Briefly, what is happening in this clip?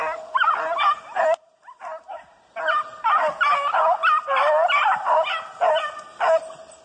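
A pack of rabbit-hunting dogs bays in a rapid run of calls while trailing a rabbit.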